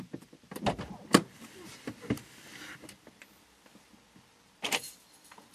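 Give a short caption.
Mazda3 driver's door being unlocked and opened from inside: a string of sharp clicks and knocks from the lock and handle.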